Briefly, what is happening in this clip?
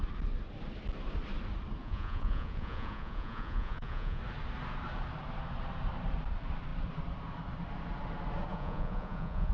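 Regional airliner's engines, loud and steady throughout, with a deep rumble underneath.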